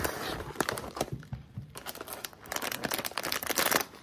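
Foil snack pouch crinkling as hands pull it from a cardboard box and work at its sealed top, with a short lull in the middle.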